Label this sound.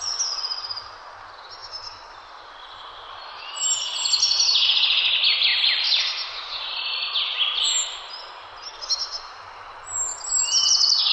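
birds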